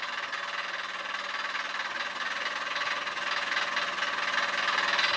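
Mamod ME1 model marine steam engine running fast under steam, a quick, even mechanical chatter that grows slowly louder.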